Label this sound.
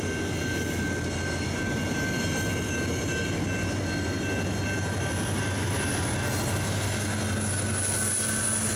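passenger train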